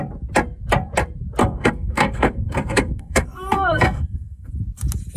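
Spare tire hoist under a van being worked to lower the spare, giving a string of sharp clicks, roughly two to three a second.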